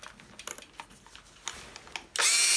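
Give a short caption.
Panasonic cordless drill driver's motor run in a few short trigger blips.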